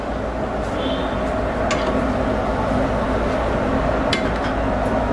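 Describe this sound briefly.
A long metal ladle stirring thick curry in a large metal pan, knocking against the pan in a few sharp clinks.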